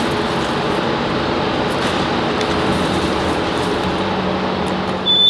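Steady mechanical hum with several held low tones, as of machinery running in an underground parking garage. A short high beep sounds near the end as the hum fades.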